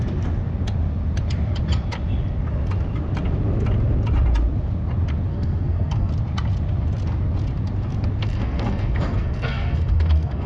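Ratchet clicks and short metallic taps as the strut-to-knuckle bolt is turned with a long-handled socket wrench while a spanner holds the nut. A quick run of ticks comes near the end. A steady low hum runs underneath.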